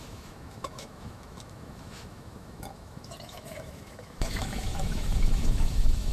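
Water splashing, starting abruptly about four seconds in after a quiet stretch with a few faint clicks.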